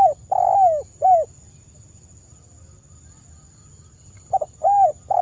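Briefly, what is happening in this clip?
Spotted dove (tekukur) cooing.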